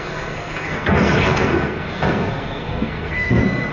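Helicopter assembly-floor workshop noise: a steady low machinery hum with irregular clanks and hissing bursts of pneumatic tools. A thin high tone is held briefly a little before the end.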